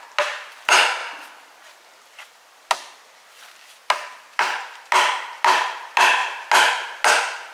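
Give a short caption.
A hatchet knocking on a wooden wedge driven into a mossy log, splitting it lengthwise.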